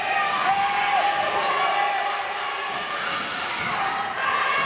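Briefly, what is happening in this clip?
Basketball bouncing on a hardwood gym floor, with scattered sharp strikes, against a steady mix of shouting voices from players and spectators, all echoing in a large gym.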